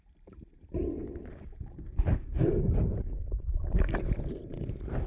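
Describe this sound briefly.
Muffled underwater sound on a diver's camera, gurgling water with scattered clicks.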